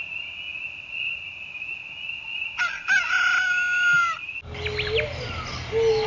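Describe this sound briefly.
Nature sounds.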